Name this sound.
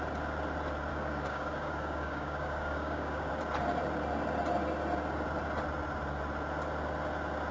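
backhoe loader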